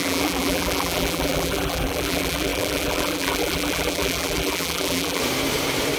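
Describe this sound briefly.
BOPP tape slitter rewinder machine running, a steady mechanical hum and whir with a hiss over it.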